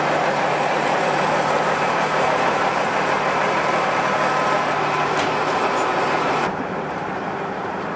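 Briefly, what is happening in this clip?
KiHa 40 diesel railcar idling at a standstill: a steady engine rumble with a constant low hum.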